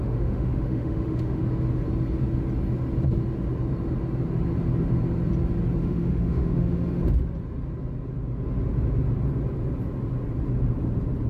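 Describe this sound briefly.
Car cabin noise while driving and slowing down.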